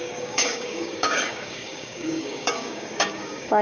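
A steel spatula scraping and knocking against a metal wok four times while whole spices and a dried red chilli are stirred in hot oil, over a faint frying sizzle.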